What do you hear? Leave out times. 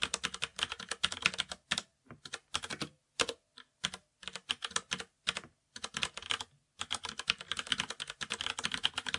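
Computer keyboard typing.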